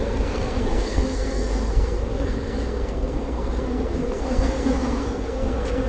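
Honeybees buzzing around an open hive: a steady, even hum of many bees.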